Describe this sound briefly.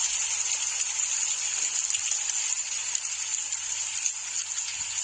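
Steady hiss of volcanic ash and grit falling like rain onto roofs and ground during an eruption ash fall.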